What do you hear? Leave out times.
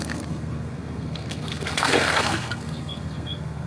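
A hooked smallmouth bass thrashing at the surface beside a kayak, splashing in separate bursts as it fights the line.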